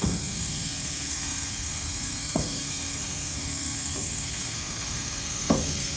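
Steady hiss with three short dull knocks, two to three seconds apart, as the tailstock quill of a 2008 Haas TL3 CNC lathe is moved.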